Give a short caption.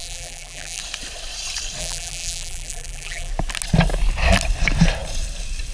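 Lake water sloshing and gurgling around a waterproof action camera held half under the surface, the sound muffled by the water and housing.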